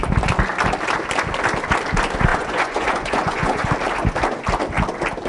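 Audience applauding, many pairs of hands clapping at once in a dense, steady patter that welcomes a speaker.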